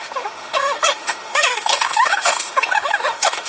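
Fast-forwarded chatter: voices talking at high speed, squeaky and high-pitched, with no low end.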